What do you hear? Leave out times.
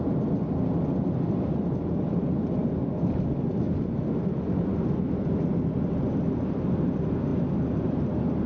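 Steady road and engine noise of a car cruising at highway speed, heard from inside the cabin.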